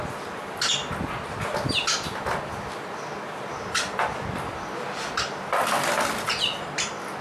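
A sparrow at a mirror, giving short high chirps among sharp taps, with a brief flurry of wing-fluttering about five and a half seconds in.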